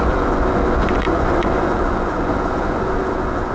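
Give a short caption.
Steady road and engine noise of a moving car heard from inside the cabin, with a few short clicks or rattles along the way.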